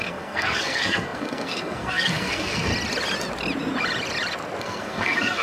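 Spinning reel being cranked in short spurts against a hooked speckled trout on a bent rod: a squeaky whirring that comes and goes about once a second, over lapping water.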